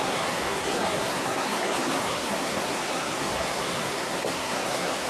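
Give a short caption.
Shallow mountain stream running over a gravel and stone bed, with water sloshing and splashing around legs wading through it.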